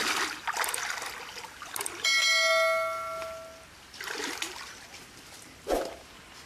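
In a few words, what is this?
water splashing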